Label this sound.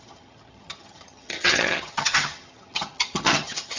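hair dryer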